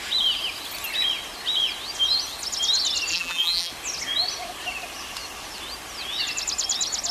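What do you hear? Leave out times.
Wild birds singing and calling in a busy chorus of chirps, short trills and whistles.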